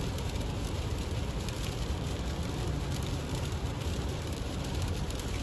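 Steady low road and tyre rumble of a car at highway speed on wet pavement, heard from inside the cabin, with rain on the windshield.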